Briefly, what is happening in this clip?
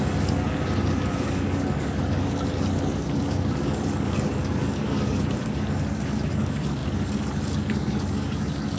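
Garden fountain running: water spilling and trickling down a stack of metal discs into a rock basin, a steady splashing with a low hum underneath.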